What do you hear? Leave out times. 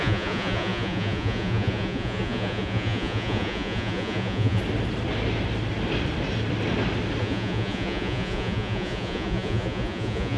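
Long coal train of loaded hopper cars rolling steadily across a steel truss swing bridge: a continuous rumble with a steady low drone underneath.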